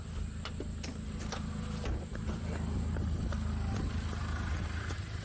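Off-road 4WD engine running at low speed over a rough dirt track, a steady low hum. Scattered clicks and knocks come through it, with a louder knock about two seconds in.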